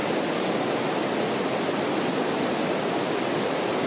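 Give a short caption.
River rapids rushing steadily, white water pouring over rocks in a loud, unbroken roar.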